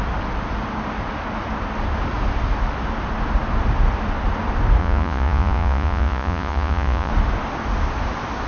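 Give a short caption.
Jet engine noise of a Boeing 747 Combi on final approach.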